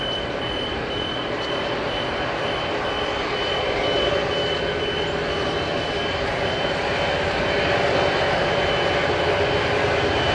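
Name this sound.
diesel locomotive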